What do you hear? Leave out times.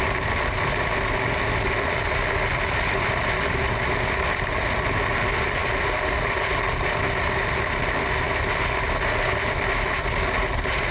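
Motorcycle riding at steady cruising speed: the engine's even drone under a constant rush of wind on the microphone, with no change in speed.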